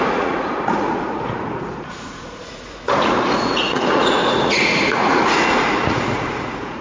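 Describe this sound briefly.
Tennis rally on an indoor hard court: racket strikes and ball bounces echoing in a large hall, with short squeaks of tennis shoes on the court.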